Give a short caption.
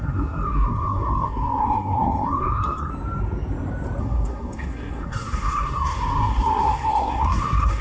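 Fire department vehicle's siren in wail mode, heard from inside the cab.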